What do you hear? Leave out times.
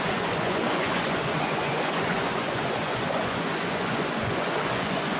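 Steady rushing of a small river's flowing water.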